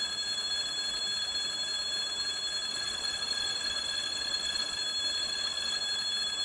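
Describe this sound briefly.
Steady, unchanging high-pitched ringing tones over the faint sound of a freight train of tank cars rolling away.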